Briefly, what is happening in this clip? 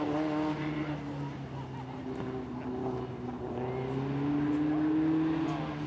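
Engine of a VW-based Manx-style dune buggy being driven hard through an autocross course, its pitch climbing under acceleration and dropping off again for the turns, several times over.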